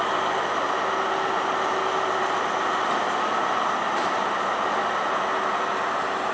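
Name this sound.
diesel train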